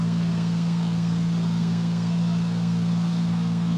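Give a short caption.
Small wooden boat's engine running at a steady speed.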